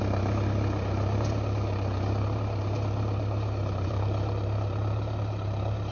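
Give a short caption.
Mahindra Arjun Novo 605 DI-i tractor's four-cylinder diesel engine running steadily under load, pulling a seed drill through ploughed soil.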